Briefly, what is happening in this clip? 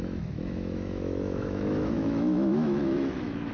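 Yamaha WR250F enduro bike's 250 cc four-stroke single-cylinder engine under hard riding, revving up and down repeatedly through the gears and corners, with occasional knocks from the bike over the rough ground.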